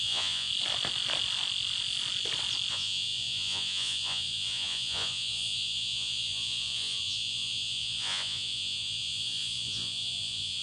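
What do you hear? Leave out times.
Steady, high-pitched chorus of insects droning without a break.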